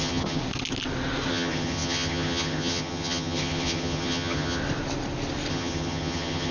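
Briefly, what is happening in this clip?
ASMR hand sounds close to the microphone: soft scratching and brushing strokes in quick, irregular bursts, with a few sharp clicks.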